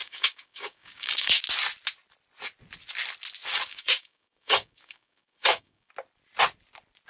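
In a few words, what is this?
slime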